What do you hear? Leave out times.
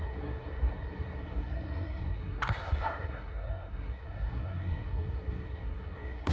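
Fireworks display.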